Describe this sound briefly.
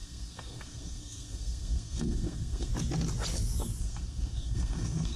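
A steady low rumble.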